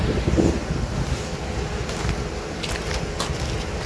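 Wind buffeting the phone's microphone: an uneven low rumble, with a few faint clicks in the second half.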